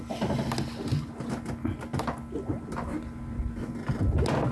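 Spinning reel being cranked under load as the angler fights a large fish, its gears giving small irregular clicks, over a faint steady hum. There is a louder brief noise about four and a half seconds in.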